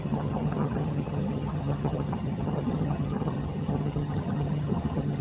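Steady low rumble of a lit gas stove burner, with faint small clicks from handling a bottle and spoon.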